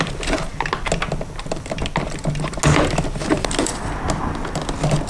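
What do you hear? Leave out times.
Wires and plastic connectors being handled at a car's fuse box: a bundle of wires rustling and scraping, with many small irregular plastic clicks as connectors and fuse-box covers are pushed and clipped into place.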